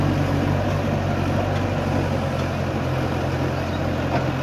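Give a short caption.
JCB 3DX backhoe loader's diesel engine running steadily under load.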